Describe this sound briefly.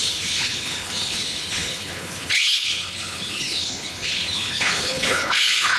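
Eclectus parrots squawking.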